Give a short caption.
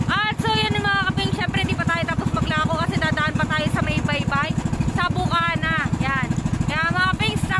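Engine of a motorised outrigger boat (bangka) running steadily under way, a constant low drone.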